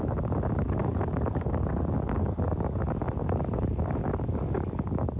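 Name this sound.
wind noise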